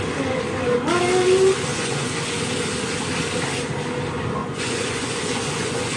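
Bathtub tap running steadily into the tub during a dog's bath, a constant hiss of water. About a second in comes a short rising squeak, the loudest moment.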